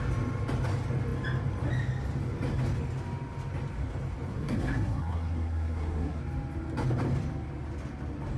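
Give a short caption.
Running noise inside a 115 series electric train.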